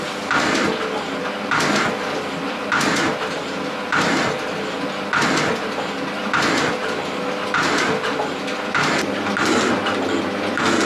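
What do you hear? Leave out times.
Elliott shaping machine running.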